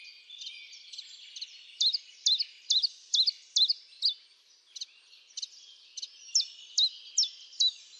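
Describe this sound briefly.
A small songbird singing.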